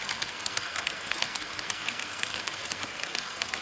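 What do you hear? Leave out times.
HO scale model train running on KATO Unitrack: a continuous fast clatter of small wheels over the rail joints, with the motor's hum underneath.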